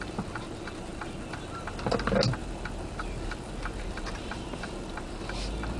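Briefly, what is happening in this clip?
Inside a slowly moving car: two sharp knocks.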